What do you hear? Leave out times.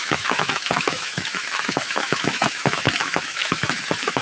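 Heavy rain falling steadily, a dense patter of individual drops striking close by.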